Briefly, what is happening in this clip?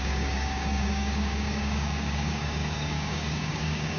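GE CF34-10E turbofan on an Embraer 195 starting up.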